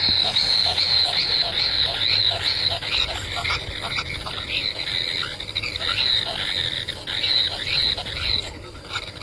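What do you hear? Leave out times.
Nestling birds giving rapid, repeated high-pitched calls with a snake in their nest.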